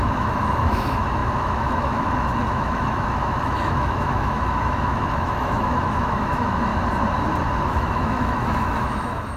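Cabin sound of an E653-series limited express electric train drawing slowly into a station platform: a steady rumble of wheels on rail with a steady whine. It fades out near the end.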